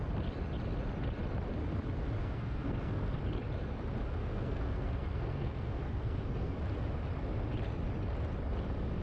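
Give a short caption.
Wind buffeting the microphone of a motorcycle-mounted action camera while riding, a loud steady rumble with the motorcycle's engine and tyre noise blended in underneath.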